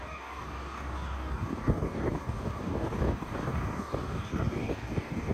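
Strong gusty wind buffeting a phone's microphone, with irregular rumbling gusts that grow stronger after about a second and a half.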